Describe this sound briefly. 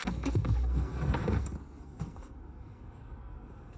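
Around a car.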